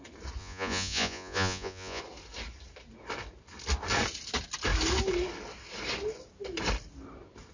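Wet mud plaster being slapped and smeared by hand onto a dry-stone wall: irregular soft slaps with scraping in between.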